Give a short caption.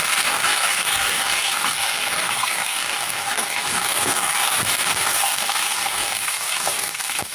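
Tempering sizzling in hot oil in a metal kadai: curry leaves, dried red chilli, dals, cumin and mustard seeds frying loudly as a wooden spatula stirs them.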